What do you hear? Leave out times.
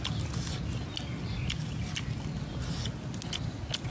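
Close-up eating sounds: irregular wet clicks and smacks of chewing and picking at fish by hand, over a steady low background hum.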